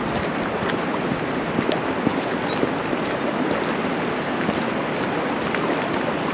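Footsteps on a stone walkway: light, irregular taps over a steady rushing outdoor noise.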